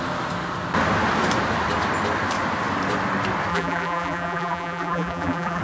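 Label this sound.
outdoor ambience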